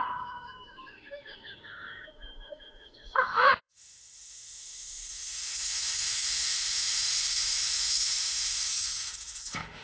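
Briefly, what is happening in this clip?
A series of animal sounds.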